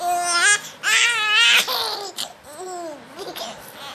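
A 10-month-old baby babbling and laughing in high-pitched vocal bursts. Two loud ones come in the first two seconds, then softer ones.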